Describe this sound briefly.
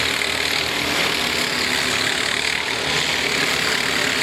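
Several four-stroke racing kart engines running at speed around the track.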